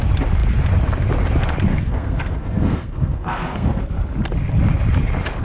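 Mountain bike descending a rough dirt trail: wind buffeting the microphone over a steady rumble of tyres on dirt, with scattered clicks and rattles of the bike over rocks and a brief louder scuff a little past halfway.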